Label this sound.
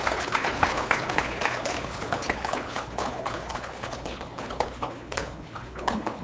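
applause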